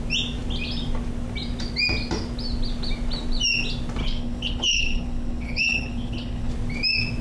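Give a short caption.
Quail chicks peeping.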